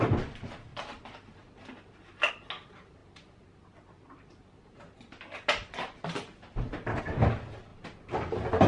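Kitchen handling sounds: a series of knocks and clicks of crockery and cupboard doors on a worktop, with a short ringing clink about two and a half seconds in and a busier run of knocks in the last few seconds.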